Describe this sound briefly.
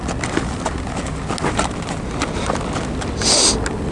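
A horse moving.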